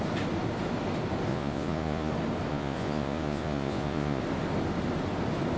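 Steady in-flight cabin noise of a Boeing 787-8 airliner: a constant low rush of engines and airflow. A few faint ticks and creaks come from cabin fittings as the aircraft shakes in turbulence.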